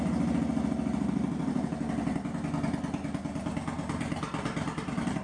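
A cruiser motorcycle's V-twin engine idling steadily, with an even run of firing pulses.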